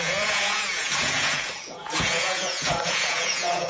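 Hand-held stick blender running in a pan of tomato pasta sauce, pureeing it, in several bursts with short breaks between them.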